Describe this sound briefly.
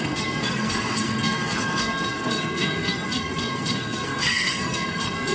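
Freight train flatcars rolling past.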